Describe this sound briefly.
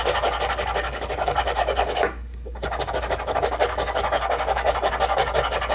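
A coin scraping the scratch-off coating from a paper lottery ticket in rapid back-and-forth strokes.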